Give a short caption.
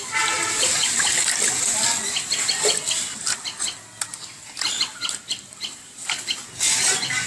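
Water splashing and sloshing as fish steaks are washed by hand in a steel bowl, with small clicks and knocks against the metal.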